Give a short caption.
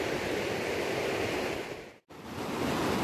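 Whitewater rapids of a fast river rushing steadily.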